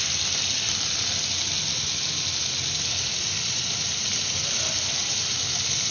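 Summer squash (chappan kaddu) sabzi sizzling steadily in the pan as it finishes cooking in its masala.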